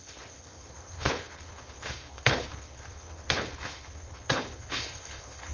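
Sharp chopping strokes of a blade into a woody stem, about one a second, over the steady high drone of forest insects.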